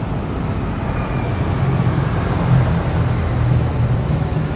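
A motor vehicle's engine running nearby with a low, steady hum. It grows louder over the first two seconds, then holds steady.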